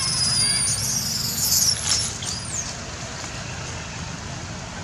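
Baby long-tailed macaque crying: a run of high-pitched squeals and a trembling screech over the first two and a half seconds, ending in a short rising-and-falling call, over a steady low hum.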